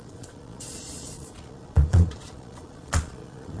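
Plastic food tubs knocking on a kitchen counter as they are put down and picked up: two sharp knocks close together about halfway through, then another a second later.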